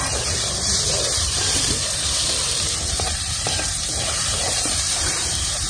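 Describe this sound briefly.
Food sizzling as it fries in oil in a clay pot over a wood fire, with occasional short scrapes of a wooden spatula stirring it.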